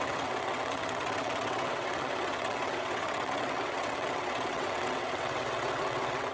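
Brother 1034D serger (overlock machine) running steadily under the foot pedal, sewing a test seam on a knit scrap while its blade trims the edge; it stops near the end.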